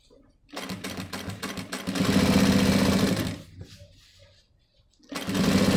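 Sewing machine stitching a shirt hem in short runs: a few slow separate stitches about a second in, then a steady run for about a second and a half, a stop, and another steady run over the last second and a half.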